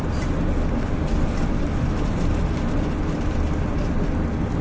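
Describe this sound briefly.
Road and engine noise inside a moving vehicle's cabin: a steady low rumble that does not rise or fall.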